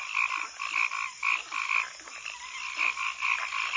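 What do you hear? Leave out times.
A dense chorus of frogs calling steadily, with a fast, even high-pitched pulsing running above it.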